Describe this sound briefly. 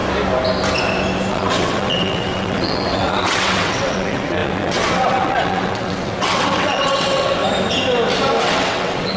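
A badminton rally in a large sports hall: repeated sharp racket strikes on the shuttlecock and shoes squeaking on the wooden court floor, with voices of players and onlookers echoing around the hall.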